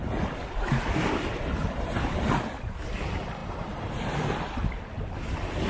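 Waves breaking and washing on a beach, the surf swelling every second or two, with wind buffeting the microphone.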